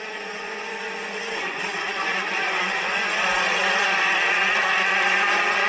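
An engine running and revving, swelling louder to a peak about two-thirds of the way through, then fading.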